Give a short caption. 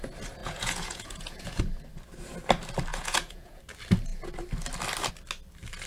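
A sealed box of trading cards being torn open, and its foil card packs crinkling as they are handled and set down.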